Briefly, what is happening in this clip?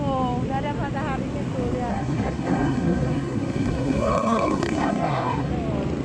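Steady low rumble of an open jeep riding across beach sand, with voices over it.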